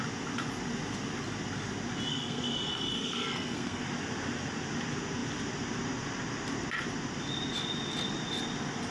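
Steady low background rumble, with a few light clicks and taps of metal tools and a copper heat-pipe heat sink on a laptop motherboard, the sharpest about six and a half seconds in.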